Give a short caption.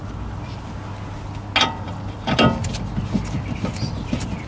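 Scattered metallic clicks, knocks and clinks of hand work on a car's front brake caliper and brake hose.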